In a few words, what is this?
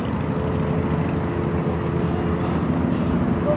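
outboard motor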